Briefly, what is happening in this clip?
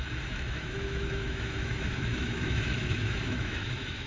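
A motorcycle passing by.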